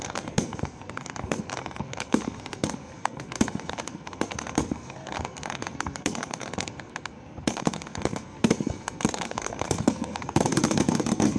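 Fireworks display: aerial shells bursting with repeated sharp bangs and crackling, growing into a denser, louder rapid crackle near the end.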